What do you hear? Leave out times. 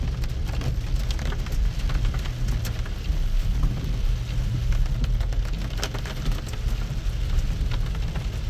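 Rain falling on a car's windshield and roof, heard from inside the cabin, over a steady low rumble of the engine and tyres on a wet road.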